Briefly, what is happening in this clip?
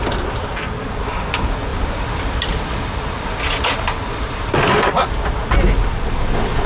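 Scattered knocks and clunks of a hand truck being wheeled over a doorway threshold while a storm door is held and swung.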